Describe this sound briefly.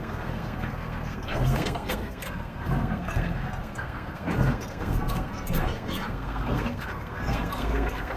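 Old Tata S model 4x4 truck driving on a rough dirt road: the engine runs with a steady low drone while the body and bed rattle and knock over bumps.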